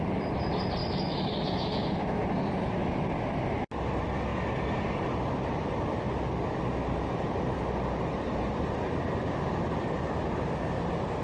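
Steady rushing of a wide, fast-flowing river, with a brief faint high chirping about half a second in.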